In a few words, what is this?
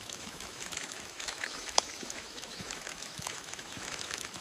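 rain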